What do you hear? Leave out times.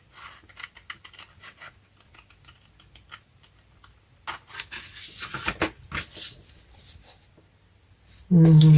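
Scissors snipping through paper in a run of small, quiet cuts, with paper rustling and handling.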